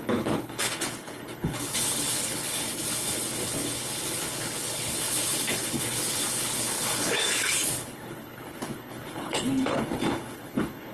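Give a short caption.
Dishes and utensils clattering at a kitchen sink.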